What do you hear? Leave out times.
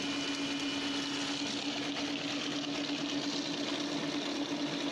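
Electric drive motor of a prototype solar e-banca running steadily under power, turning its propeller shaft, with a strong steady hum.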